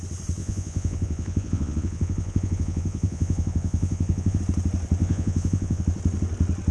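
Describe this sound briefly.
Small single-cylinder four-stroke Kawasaki KLX dirt bike engine running at low revs on a trail.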